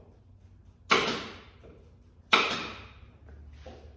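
Two sharp shots, about a second and a half apart, each followed by a short hiss that fades away.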